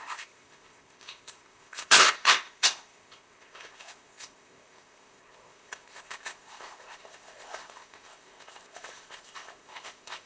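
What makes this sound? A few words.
packing tape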